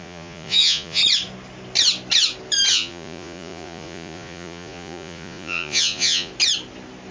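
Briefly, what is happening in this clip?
Parrots calling in clusters of three to six short, high-pitched calls.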